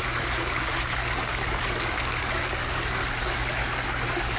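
Water trickling steadily into a koi pond from the filter outflow, with a low steady hum underneath.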